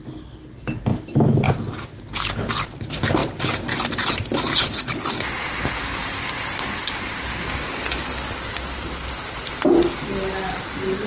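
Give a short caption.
Kitchen cooking sounds: a fork clinking and scraping in a bowl while flour and egg are mixed into dough, with scattered taps and knocks.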